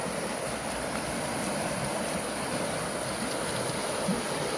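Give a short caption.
A rocky mountain creek rushing over boulders in small rapids, a steady wash of moving water.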